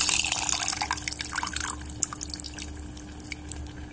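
Tamarind water poured in a stream into thick cooked dal in a pot, splashing for about two seconds, then tailing off into a few drips and small pops.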